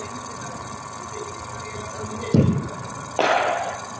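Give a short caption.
Cricket net practice with a bowling machine.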